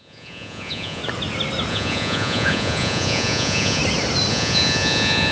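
Outdoor ambience fading in from silence: many birds chirping and trilling over a soft hiss. A steady held note enters near the end.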